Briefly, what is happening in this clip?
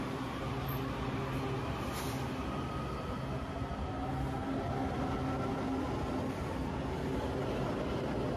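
WMATA Metrorail train pulling out of the station: a steady electrical hum.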